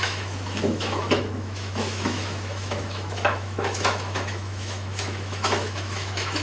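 Scattered small clicks, knocks and rustles as a class of students at their desks handle paper and writing things to start a writing exercise, over a steady low electrical hum.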